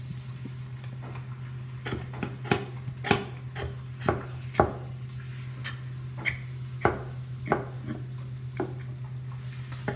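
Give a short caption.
Boning knife scraping meat and membrane off a beef rib bone to french it, in a series of irregular sharp scrapes and clicks of the blade on the bone. A steady low hum runs underneath.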